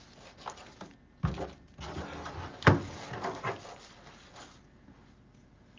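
Torn corrugated cardboard being pulled off a cast mold block and crumpled by hand, with rustling and a few knocks on the workbench, the sharpest about three seconds in.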